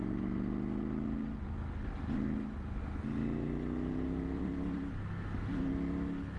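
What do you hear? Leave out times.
Triumph Tiger 900's three-cylinder engine breathing through a Scorpion aftermarket exhaust, heard from the rider's seat while riding. The engine note rises and falls again and again as the throttle is opened and rolled off.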